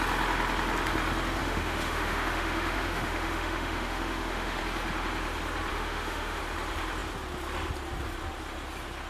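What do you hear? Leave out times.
Belarus T-40 tractor's diesel engine idling steadily, slowly fading away.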